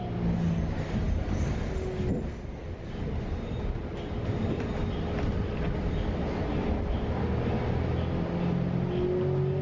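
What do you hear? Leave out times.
Interior of a 2022 New Flyer XE40 battery-electric bus underway.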